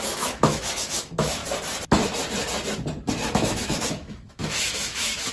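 Soft pastel stick scratching and rubbing across paper in quick back-and-forth scribbling strokes, with a brief pause about four and a half seconds in.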